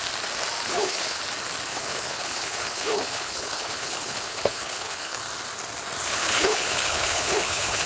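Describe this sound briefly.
Chicken sizzling on a hot electric griddle as it is sliced with a knife and moved with wooden tongs.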